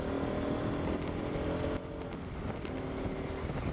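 Bajaj Pulsar RS200's single-cylinder engine running steadily under way, with wind rush on the microphone. About two seconds in, the engine note dips and breaks up briefly, then settles into a steady note again.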